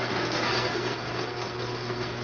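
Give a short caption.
Electric garage door opener raising a sectional garage door.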